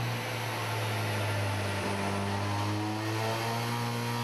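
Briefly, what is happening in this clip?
Mazda RX-3's rotary engine running under load on a chassis dyno, mostly holding steady revs, with its pitch dipping and climbing back a few times.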